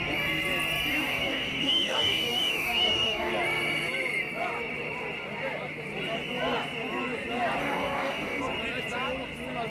Protests in Zagreb, 3 March (3) - up to 10000 protesters
shouting and whistling, passing by a street singer and crossing Jelacic's square